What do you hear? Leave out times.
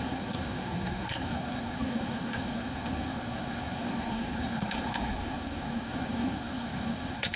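Scattered light clicks and clinks of a utensil against a cast-iron serving dish as oden pieces are placed in it.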